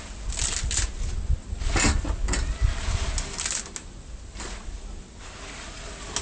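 Fresh white radish (mooli) greens being twisted and snapped off the roots by hand: several sharp snaps with leafy rustling between them.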